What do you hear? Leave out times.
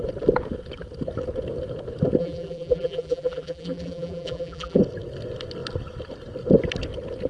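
Underwater sound picked up by a submerged camera while snorkelling: muffled, steady water noise with many scattered clicks and crackles.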